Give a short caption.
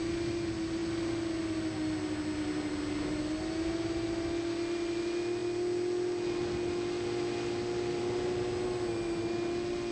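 TBS Discovery Pro quadcopter's electric motors and Graupner propellers running in flight, a loud steady whine heard from on board.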